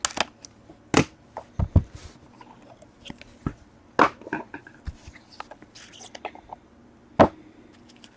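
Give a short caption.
A trading card box being handled with gloved hands: a scatter of sharp taps and knocks as it is slid out of its sleeve, set down on a table and opened, with light rustling between.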